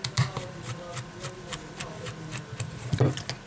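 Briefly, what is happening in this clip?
Irregular small clicks, taps and light scrapes of fingers and a small screwdriver working on the opened metal frame of a Samsung Galaxy S6 Edge, as screws are undone and parts are pried loose. The clicks are short and sharp and scattered throughout.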